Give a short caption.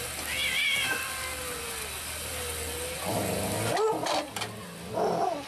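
Sausages and flatbread sizzling on a charcoal grill, a soft steady hiss.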